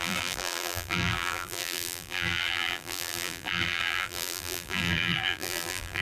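A man panting hard in quick, rhythmic breaths, about one every half second, some with a low voiced grunt, getting louder in the second half. These are an actor's running-effort breaths recorded at a studio microphone for a film scene.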